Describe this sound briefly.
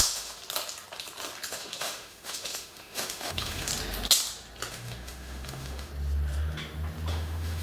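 Thin plastic packaging being crinkled and crumpled as it is handled and opened.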